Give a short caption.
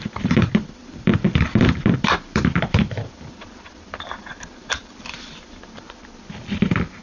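Hard plastic clicking and handling as a GoPro Karma Grip's mounting ring is fitted and clamped around the grip's handle. The clicks come in clusters.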